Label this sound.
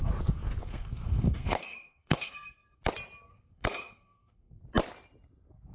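gunshot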